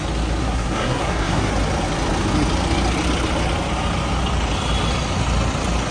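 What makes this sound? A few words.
police siren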